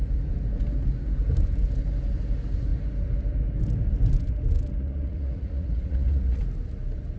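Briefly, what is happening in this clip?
A car driving slowly along a city street, with a steady low rumble of engine and road noise.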